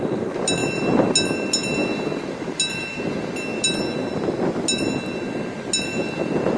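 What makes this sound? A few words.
crossing bell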